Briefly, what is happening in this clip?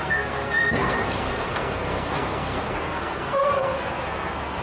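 Heavy roll-off truck's diesel engine running while the hydraulic hoist lowers the loaded steel bin from a tilt to level on the bed.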